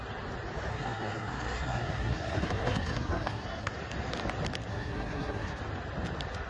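Strong wind buffeting the microphone on a fishing boat's open deck in heavy seas, over a low steady rumble and the rush of breaking waves. A few faint sharp ticks come through in the middle.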